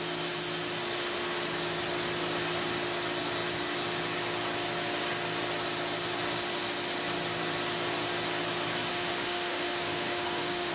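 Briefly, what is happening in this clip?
Tormach 770 CNC mill roughing a small metal part with a 1/4-inch end mill: a steady spindle and cutting tone under a strong hiss from the nozzle blowing at the cutter. The lowest tone cuts out and comes back several times as the tool moves through the part.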